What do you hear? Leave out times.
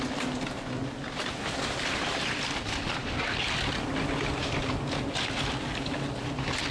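Close rustling and crackling of leaves and twigs being handled.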